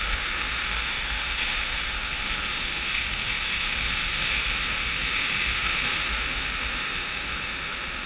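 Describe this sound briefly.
Steady rush of airflow and wind over the camera during paraglider flight, with a low rumble of wind buffeting the microphone.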